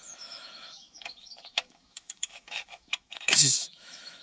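Socket ratchet on an oil-pan bolt, giving scattered single clicks and knocks of metal on metal as it is fitted and worked. A short voice sound, a grunt or murmur, comes about three seconds in, and birds chirp faintly.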